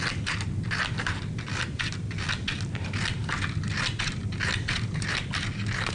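Scissors snipping again and again into a strip of poster board, cutting a fringe: a quick, even run of short, crisp snips.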